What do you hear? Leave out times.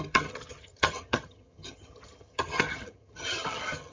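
Metal spoon stirring thick, cooked-down apple pie filling in a Teflon-coated pot, clinking and scraping against the pot several times.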